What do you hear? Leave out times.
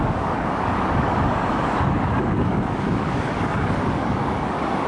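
Steady road traffic noise: cars driving along a street, with no single engine rising above the rest.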